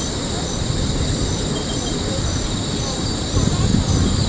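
Insect chorus: a steady high-pitched drone with a faster pulsing chirp layered above it, over a low rumble that swells briefly about three and a half seconds in.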